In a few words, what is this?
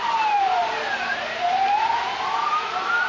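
siren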